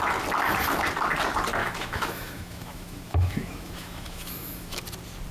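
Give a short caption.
Paper rustling and crinkling close to the podium microphone as pages are shuffled on the lectern.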